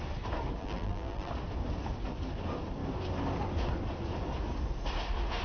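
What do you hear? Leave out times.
A house shaking in an earthquake: a loud, deep, continuous rumble with scattered rattling and clattering.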